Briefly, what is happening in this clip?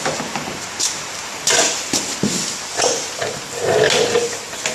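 Handling noise as a rubber fuel hose and plastic diesel can are moved about and a line fitting on a Beckett oil burner's fuel pump is worked by hand: irregular clicks and knocks.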